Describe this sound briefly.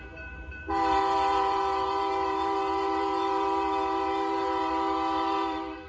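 Horn of an approaching BNSF GE Dash 9 locomotive sounding a multi-note chord in the grade-crossing pattern: long, long, short, long.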